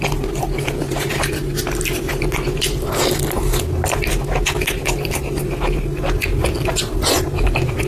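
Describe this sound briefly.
Close-miked eating sounds of a man chewing a hand-fed mouthful of spicy egg curry and green chilli: wet mouth clicks and smacks with crunches, irregular and continuous, over a steady low hum.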